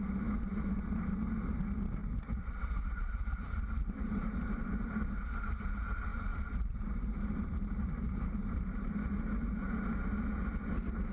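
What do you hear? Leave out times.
Steady rushing wind noise on a bike-mounted GoPro and the hum of the tyres on asphalt as a mountain bike runs at speed down a paved mountain road.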